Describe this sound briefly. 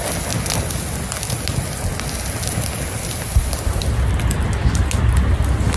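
Small wood campfire crackling, with irregular sharp pops scattered through.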